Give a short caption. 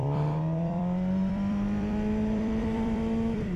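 Suzuki GSX-R750's inline-four engine pulling up through the revs.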